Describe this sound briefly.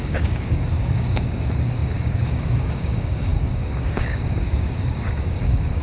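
Young puppies scuffling and wrestling on dry leaves and concrete: scattered short scrapes and taps of paws and bodies over a steady low rumble.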